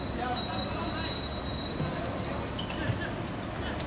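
Steady open-air background noise on a football pitch with faint distant voices, and one sharp knock about three seconds in, a football being kicked.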